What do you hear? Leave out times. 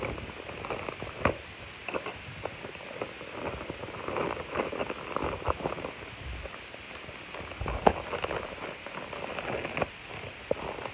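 Cardboard shipping box and plastic wrapping being handled and opened close to the microphone: continuous crackling and rustling, with scattered taps and knocks.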